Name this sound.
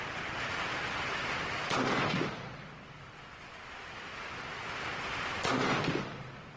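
rifle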